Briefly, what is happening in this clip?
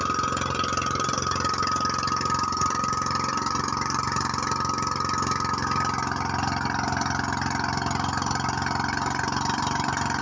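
Engine of a small outrigger fishing boat running steadily underway, with wind and water rushing past.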